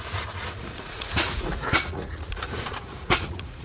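A few sharp knocks and clicks, three in all, over a low steady hum.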